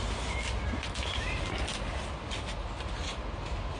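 Scissors cutting into the plastic of a soil-filled plant sack: a series of sharp snips and plastic crinkles, strongest in the first two seconds and fainter after.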